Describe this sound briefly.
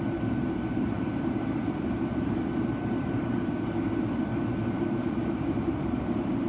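Steady cabin noise of a Boeing 757-300 in its climb: an even roar from the jet engines and the air rushing past the fuselage, with a thin steady whine running through it.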